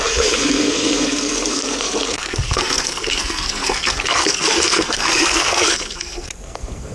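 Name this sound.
bucket water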